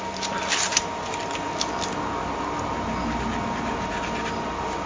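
Paper scratching and rustling as hands rub and lift a glued, newspaper-covered card on a non-stick craft sheet. The loudest scratch comes about a second in, followed by a few light taps and rustles.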